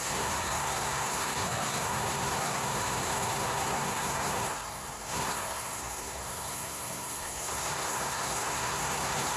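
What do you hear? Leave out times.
Lego vacuum engine with four cylinders in a narrow-V (VR4) layout, running on vacuum.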